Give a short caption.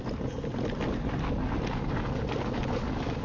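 Electric motorbike riding over a rough, rutted dirt track: wind rushing over the microphone with many small rattles and knocks from the bike jolting on the bumps.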